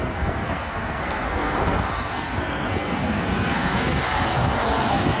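A car passing, its tyre and engine noise swelling about one and a half seconds in and fading near the end, over steady traffic noise with wind buffeting the microphone.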